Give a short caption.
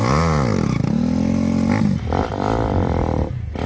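Tuned Bajaj Pulsar NS200 single-cylinder engine, bored out to 240 cc, revving hard. The pitch rises and falls repeatedly.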